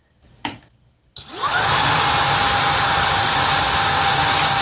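Shark Rocket Pet Pro cordless vacuum switched on: a click, then after a pause of under a second the motor spins up with a rising whine and runs steadily with a loud hiss and a steady whine. The lag before the motor kicks in is a quirk of this vacuum when it has not been used for a while.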